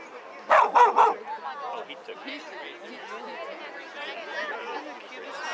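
Crowd chatter with a dog barking three times in quick succession about a second in, the barks louder than the voices.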